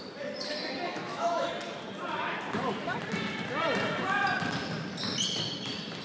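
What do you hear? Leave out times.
Indoor basketball game: a basketball dribbling and bouncing on a hardwood court, with short high sneaker squeaks and spectators talking and calling out, echoing in a large gym.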